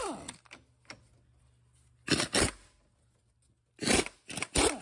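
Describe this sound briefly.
Cordless impact wrench hammering in three bursts.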